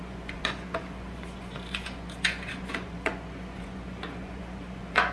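Scattered light clicks and knocks from a motorcycle fuel tank and its metal parts being handled and seated onto a rubber mount, with one sharper knock about four and a half seconds in, over a steady low hum.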